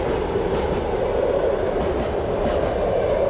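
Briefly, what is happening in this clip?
Electric-hauled passenger train passing close at speed: the coaches' wheels click over the rail joints in an even rhythm over a steady rolling rumble.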